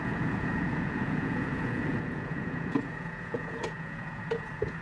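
Air fryer drawer pulled open: a few light clicks and knocks from about two and a half seconds in, over a steady hum with a high whine from a running kitchen appliance.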